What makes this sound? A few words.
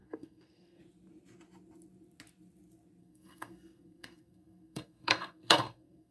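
squeeze bottle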